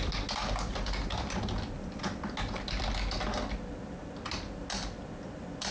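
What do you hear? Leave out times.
Computer keyboard typing.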